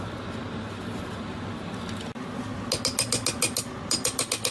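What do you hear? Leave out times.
Metal parts of an old cast-iron lathe gearbox being handled and turned by hand: a few sharp metal knocks.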